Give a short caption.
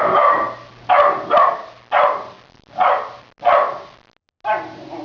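Dogs squabbling over a food bowl.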